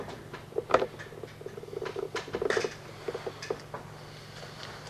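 Light clicks and knocks of objects being handled, the sharpest about a second in, with a short rapid rattle about two to three seconds in, over a steady low hum.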